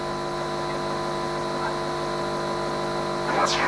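Steady electrical mains hum, a stack of even tones, on a videoconference audio feed that carries no voice. A faint brief sound comes about three and a half seconds in.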